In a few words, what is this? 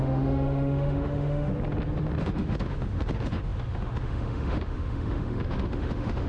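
car engine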